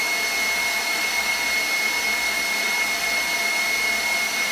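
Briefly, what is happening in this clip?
KitchenAid stand mixer's motor running steadily at a high speed, driving the pasta press attachment as it extrudes bucatini: an even whine with a steady high tone in it.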